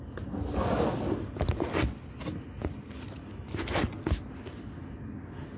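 Small handling sounds: a soft rustle about a second in, then several sharp clicks or taps spread over the next few seconds.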